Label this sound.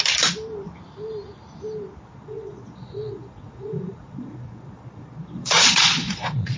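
air rifle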